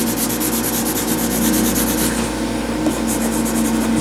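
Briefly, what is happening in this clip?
Pencil shading on sketchbook paper: a steady scratchy rubbing of back-and-forth strokes that swells and eases as the hand works, over a steady low hum.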